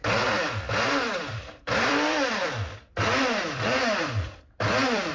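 Mini personal blender run in pulses, four bursts of about a second or more with short gaps, the motor speeding up and slowing within each burst as it chops garlic, parsley and ginger in olive oil into a sauce.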